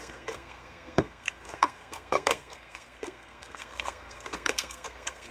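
Chopsticks clicking and tapping against a plastic kimchi tub and the soup pot while radish kimchi is picked out and eaten. The clicks come at irregular intervals, and the loudest come between about one and two and a half seconds in.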